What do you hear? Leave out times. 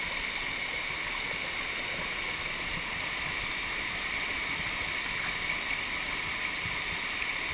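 Shallow whitewater rushing steadily down a smooth natural rock slide, a continuous even rush of water over rock.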